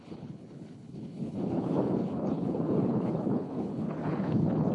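Wind rushing over the microphone of a snowboarder's handheld phone while riding down a slope, growing louder about a second in.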